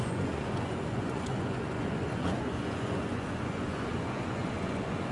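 Steady city street traffic noise, with a tram running close by.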